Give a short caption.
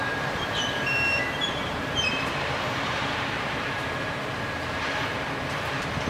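Rail crane's engine running steadily as it holds a suspended track panel, with a faint steady high whine.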